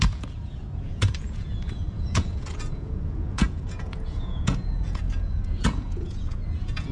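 A digging tool struck into hard ground, six heavy blows about a second apart, while the burrow is dug open.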